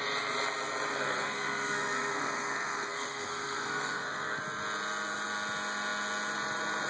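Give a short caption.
Thunder Tiger Raptor 50 nitro RC helicopter in flight: its two-stroke glow engine and rotors run at high speed, and the whine rises and falls in pitch as it manoeuvres.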